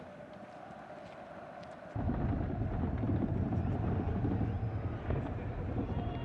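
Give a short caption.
A football kicked hard.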